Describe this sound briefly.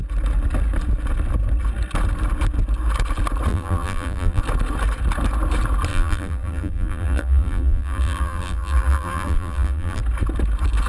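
Mountain bike descending a rough dirt singletrack at speed, heard through a bike-mounted camera. A constant heavy wind rumble on the microphone runs under continuous rattling and knocking from the bike over the uneven trail.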